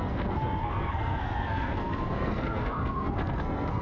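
Slinky Dog Dash roller coaster train racing through turns: wind rushes over the microphone while the wheels squeal on the track in tones that slide up and down in pitch.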